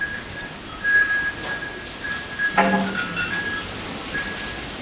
Ventejís, Valverde, Hierro, Santa Cruz de Tenerife, Santa Cruz de Tenerife, España - Silencio en la granja de Manuel
Recording made at the farm of Manuel.